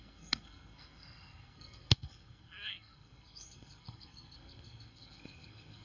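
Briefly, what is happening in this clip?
Sharp thuds of a football being kicked on a grass pitch, three in all.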